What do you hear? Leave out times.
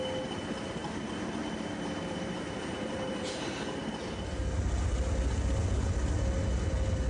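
Hastings diesel-electric multiple unit running into the station, its wheels and brakes squealing with a steady high-pitched tone over the rumble of the train.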